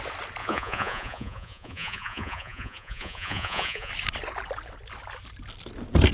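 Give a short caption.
A hooked largemouth bass splashing at the surface as it is reeled in to a plastic fishing kayak, with water sloshing and irregular handling and rubbing noises on the hull.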